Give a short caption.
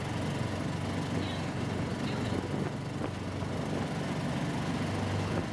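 Gator utility vehicle's engine running steadily while driving over a gravel road, with tyre and wind noise.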